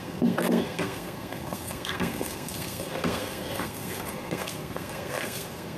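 A bare hand mixing biryani rice with raita on a plate: soft, wet squishing with small clicks of fingers against the plate. About half a second in there is a short, louder clunk as the raita bowl is set down on the table.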